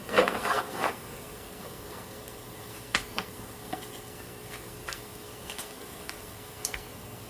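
A hand handling an LED dashlight's aluminum housing and visor: a short rubbing scuffle just after the start, then a scattering of small, sharp clicks and ticks spread over the next few seconds.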